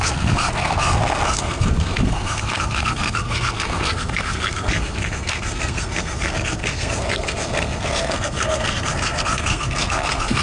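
Bulldog panting hard while riding a skateboard, the board's wheels rolling with a steady rumble and rattle over rough asphalt.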